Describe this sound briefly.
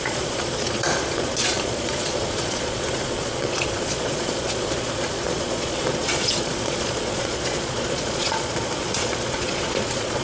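Pot of water boiling with napa cabbage stalks blanching in it: a steady, quiet hiss of bubbling water.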